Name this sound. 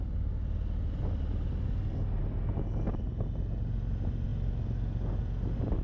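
motorcycle engine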